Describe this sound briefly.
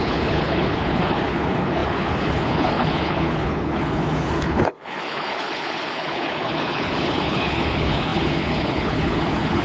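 Jet airliner engines running steadily with a constant hum as a twin-engine widebody taxis.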